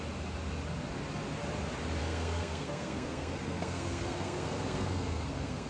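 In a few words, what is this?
kitchen utensils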